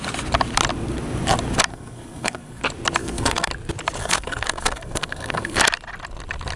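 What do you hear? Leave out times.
Rattling, clicking and knocking from a bicycle ride, the camera being jolted over the road.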